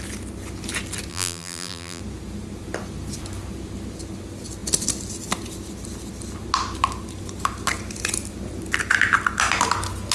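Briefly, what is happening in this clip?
Sticky slime being peeled from a plastic mold and stretched and squeezed by hand: wet crackling and popping squelches in irregular bursts, with quieter gaps between.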